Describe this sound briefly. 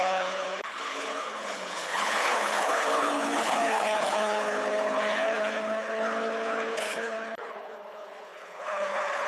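Rally cars on a tarmac special stage passing one after another, each engine revving hard, its pitch climbing and dropping again through gear changes and braking into the bends.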